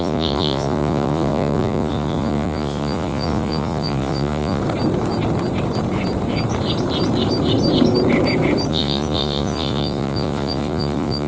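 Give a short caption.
Open-air ambience of a steady background hiss, with small birds chirping in short high bursts now and then.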